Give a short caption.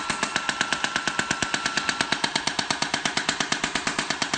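Electromagnetic shockwave therapy handpiece firing pulses into the shoulder: a rapid, even train of sharp clicks.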